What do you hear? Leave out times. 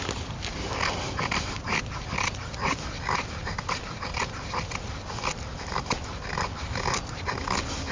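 Leatherman Signal multi-tool's partly serrated knife blade shaving curls from a stick of split firewood, making feather sticks for starting a fire.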